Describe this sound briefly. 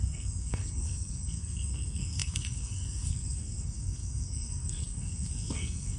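Steady high-pitched insect buzz over a low steady rumble, with scattered clicks and rustles as a fishing net is handled.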